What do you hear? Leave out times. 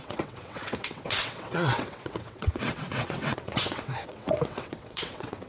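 Damp dead branches and twigs being snapped and broken by hand: an irregular string of sharp cracks and snaps.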